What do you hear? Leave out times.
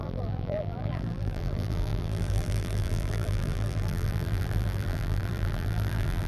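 An engine running steadily at idle, a continuous low hum.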